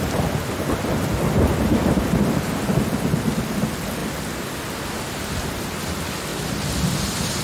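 Heavy rain with rolling thunder, fading in at the start, the rumble strongest about one to three seconds in.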